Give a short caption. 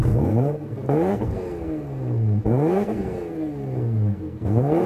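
Toyota Land Cruiser 80's 1FZ-FE 4.5-litre straight-six petrol engine free-revved in neutral.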